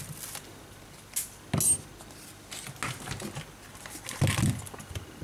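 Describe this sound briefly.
Double-sided adhesive tape being pulled off its roll and snipped with small cutters: irregular short rips and snips, with occasional sharp clicks.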